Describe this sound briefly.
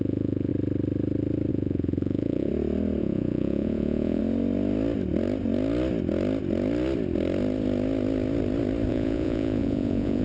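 Honda TRX450R sport quad's single-cylinder four-stroke engine running under way, its pitch rising and falling over and over as the throttle is opened and eased.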